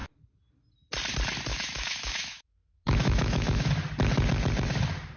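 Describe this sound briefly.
Arsenal SAM7K-55 AK-pattern firearm firing rapid strings of shots.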